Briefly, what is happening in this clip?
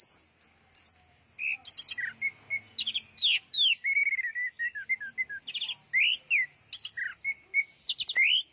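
Orange-headed thrush singing: a long run of fast, varied, high whistled phrases and trills, broken by short pauses.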